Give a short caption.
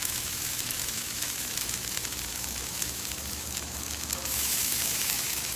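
Cheesesteak filling and onions sizzling on a hot flat-top griddle: a steady hiss.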